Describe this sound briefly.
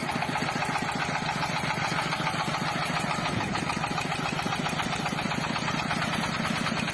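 Small red farm tractor's single-cylinder diesel engine running steadily as it drives slowly over a rough track, its firing chugging evenly.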